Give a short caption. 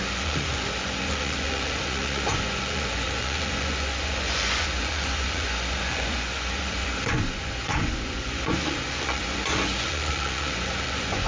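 Scattered sharp metallic knocks and clunks from the rear suspension.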